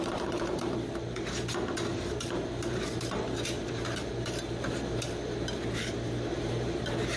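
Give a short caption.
Steel spatulas chopping and tapping popcorn into ice cream base on a frozen steel cold plate.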